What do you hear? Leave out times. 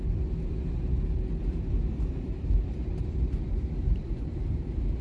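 Airbus A320 cabin noise: steady engine and airflow noise.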